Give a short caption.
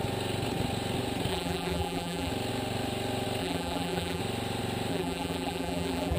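Small engine of a homemade log splitter running steadily.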